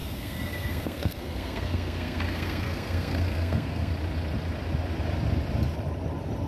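Street traffic with a Mercedes-Benz Citaro city bus passing close by, its diesel engine rumbling low and steady.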